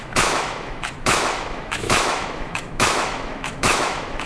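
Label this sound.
gunshot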